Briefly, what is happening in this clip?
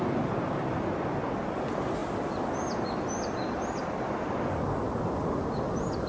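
Steady outdoor rushing noise throughout.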